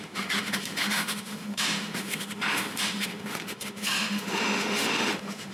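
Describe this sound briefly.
Wooden stirring stick scraping through two-part epoxy on a piece of cardboard: a series of short, irregular scratches.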